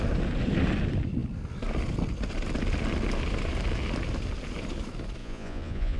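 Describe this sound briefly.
Wind rushing and buffeting on a bike-mounted action camera's microphone, with the rumble of tyres rolling over a loose gravel trail at speed. It eases briefly a few times.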